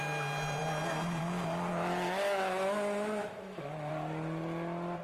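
Subaru Impreza race car's turbocharged flat-four engine held at high revs as it drives hard through a bend. It is loudest about halfway through, cuts back sharply for a moment, then pulls on and fades a little after five seconds as the car goes away.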